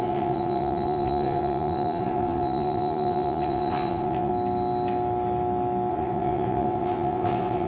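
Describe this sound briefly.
Energized substation power transformers giving a steady electrical hum with several pitched overtones, the sign that the transformers are live and under voltage.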